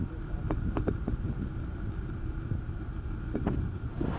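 Steady low rumble of background noise, with a few light clicks about a second in and again near the end.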